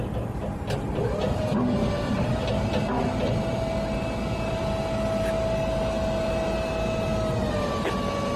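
Genie GS-4069DC electric scissor lift running under power: a steady electric motor whine that starts about a second in and holds, with a few sharp clicks.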